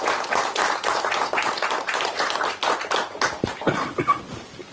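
A small audience applauding: dense hand clapping that thins out and dies away about three and a half seconds in.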